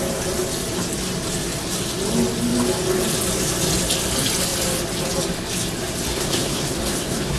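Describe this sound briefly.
Kitchen faucet running, its water splashing into the sink and over wet hair as conditioner is rinsed out.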